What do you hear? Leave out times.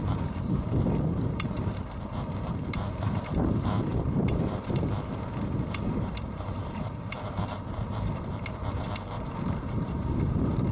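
Wind buffeting a handlebar-mounted camera's microphone, mixed with the rumble of a bicycle rolling on asphalt.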